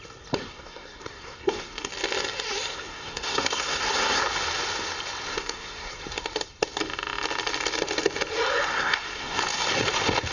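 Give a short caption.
Leafy kapok tree branches being cut and crashing down.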